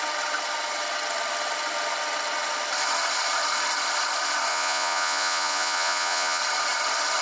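Metal lathe running while its cutting tool takes a deep rough facing pass across the end of a lubricated aluminium bar: a steady machining noise with a faint whine, which gets a little louder about two and a half seconds in.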